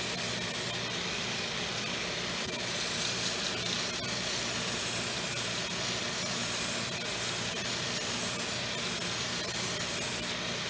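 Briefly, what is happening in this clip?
A shoe-repair finishing machine runs steadily, with a rasping hiss that comes and goes several times as work is pressed against its sanding wheel.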